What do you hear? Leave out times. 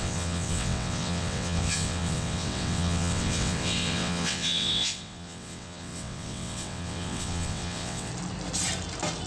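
Steady sizzling from the pressure cooker of layered biryani on the stove. Light rustles and clicks come as mint leaves are sprinkled over the rice.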